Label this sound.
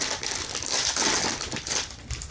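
card pack wrapper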